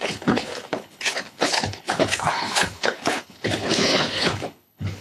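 Hands handling the plastic casing of a Roborock S50 robot vacuum: an irregular run of plastic clicks, knocks and scraping as the top cover panels are worked and the body is gripped.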